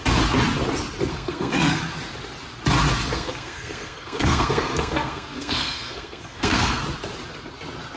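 Boxing gloves landing punches during sparring: about half a dozen heavy thuds at irregular intervals, the loudest about two and a half seconds in.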